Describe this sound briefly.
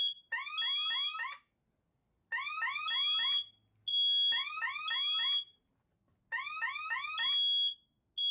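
Alarm siren of a DSC PowerSeries Pro panel sounding a fire alarm, set off by the wireless smoke detector.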